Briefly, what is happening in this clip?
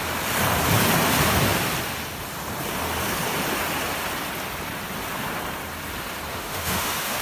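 Small sea waves breaking and washing up a shallow sandy beach.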